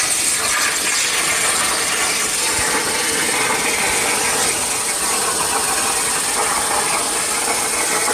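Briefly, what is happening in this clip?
Hypertherm Powermax85 plasma cutter on a CNC table cutting 3/16-inch mild steel: a harsh, loud hiss from the arc.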